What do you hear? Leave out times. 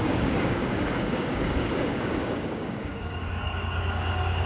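A diesel-hauled freight train passing close.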